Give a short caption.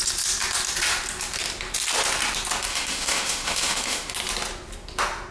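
Foil wrapper of a hockey card pack crinkling and tearing as the pack is opened.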